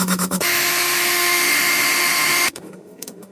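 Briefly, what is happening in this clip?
Hand-repair sounds on a mobile phone's circuit board: small clicks and scratches of tools.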